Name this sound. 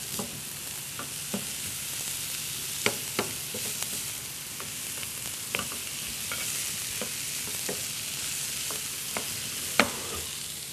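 frying pan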